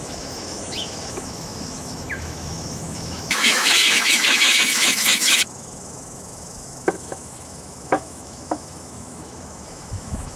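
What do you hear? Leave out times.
Insects chirring steadily in the background.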